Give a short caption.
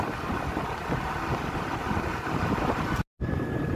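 Steady rumble of a moving vehicle's road and wind noise, buffeting the microphone.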